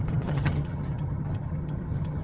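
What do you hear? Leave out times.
Nissan Maxima's V6 engine pulling steadily under acceleration up a hill, heard from inside the cabin with road noise.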